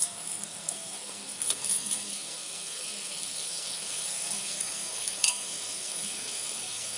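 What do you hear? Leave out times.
Onions, green chillies and ginger-garlic paste sizzling in hot oil in an aluminium pressure cooker, with ground mint-coriander paste just added.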